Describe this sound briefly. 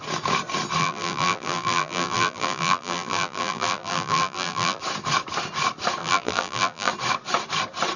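Japanese ryoba pull saw rip-cutting along the grain of a wooden block with its freshly resharpened rip (tatebiki) teeth. The blade rasps through the wood in quick, even, repeated strokes.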